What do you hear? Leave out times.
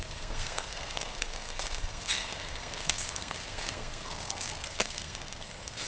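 Charcoal embers crackling under chicken grilling in a wire basket, with scattered sharp pops over a steady background hiss.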